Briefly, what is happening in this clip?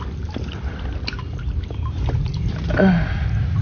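Boots wading through a shallow, rocky creek, water splashing and sloshing around the feet in irregular bursts.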